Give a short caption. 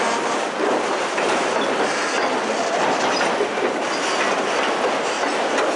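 Cars of a CN freight train rolling past at close range, a steady rumble with the wheels clacking over rail joints.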